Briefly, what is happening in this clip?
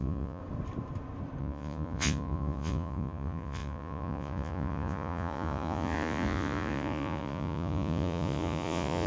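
Boeing B-52H Stratofortress on approach.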